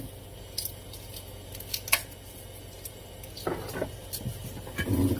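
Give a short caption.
Small, scattered clicks and crackles from a hard-boiled egg's shell being peeled by hand, with soft handling sounds in between.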